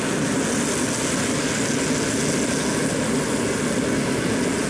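Engine of a Zoomlion FH100 Speedster rice combine harvester running steadily with a strong, dense drone.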